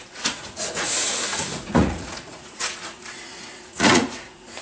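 Sheet-metal furnace cabinet being shoved up a wooden 2x4 ramp: scraping with several knocks and thumps, the loudest about two seconds in and about four seconds in. The metal is rubbing on the boards, scuffing the cabinet's paint.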